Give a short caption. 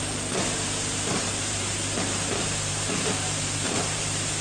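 Gaggia Classic Pro espresso machine steam wand blowing steam into open air: a steady hiss with irregular spitting crackles. Under it runs a steady low hum from the vibratory pump, switched on while steaming for steam boost.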